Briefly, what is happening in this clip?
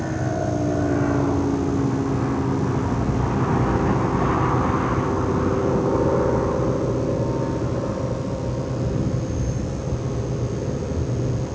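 Avid light aircraft's engine and propeller droning steadily as the plane flies a short-field approach over the trees.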